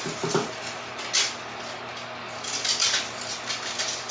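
Scissors snipping through paper: a few faint cuts, the sharpest about one and a half seconds in.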